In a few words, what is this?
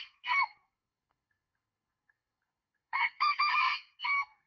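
junglefowl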